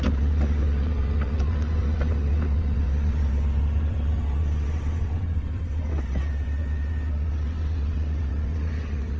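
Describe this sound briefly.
A Porsche 911 Targa 4 GTS's twin-turbo flat-six idles steadily while the electric Targa roof mechanism runs through its cycle.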